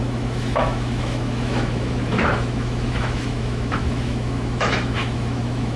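Kitchen pantry cabinet being opened and things handled on its shelves: a handful of short knocks and clatters, the loudest about two and a half seconds in, over a steady low hum.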